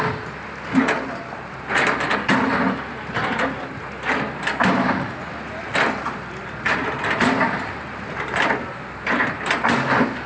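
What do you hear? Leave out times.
A hydraulic excavator breaking up a brick and concrete building: repeated cracks and crashes of masonry breaking away and rubble falling onto the pile, with the machine running underneath.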